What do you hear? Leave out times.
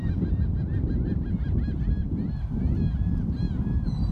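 A flock of gulls calling at once: many short, arched squawks overlapping without pause, over a steady low rumble.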